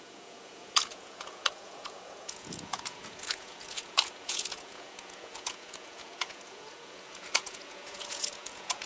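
Irregular crunching and crackling: footsteps on dry leaf litter and rubble, and plastic trash being handled and picked up.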